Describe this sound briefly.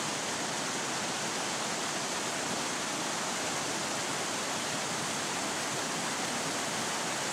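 Small waterfalls pouring over mossy rock: a steady, loud rush of falling water.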